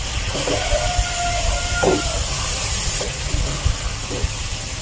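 A pounded garlic, shallot, dried chili and fingerroot paste sizzling steadily in a hot non-stick pan. A spatula scrapes and taps the pan a few times.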